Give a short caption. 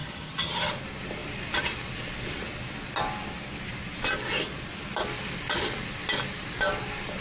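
Diced potatoes and sliced beef sizzling in a pan while being stir-fried.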